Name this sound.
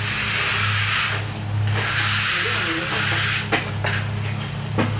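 trowel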